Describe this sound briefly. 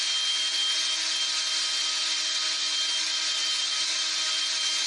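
Electric drill running steadily on its low speed setting, spinning a brass screw loaded with valve grinding compound against a 9mm rifle barrel's muzzle to lap the crown: a steady motor whine over an even hiss.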